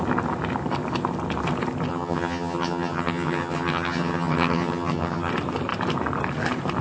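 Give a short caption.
Pot of jackfruit pieces in coconut milk boiling, with a steady bubbling crackle.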